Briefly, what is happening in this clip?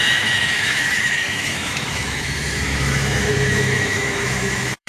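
Battery-powered Trackmaster toy train running on plastic track: a steady small-motor whine with a faint high tone, with the wheels rattling on the track.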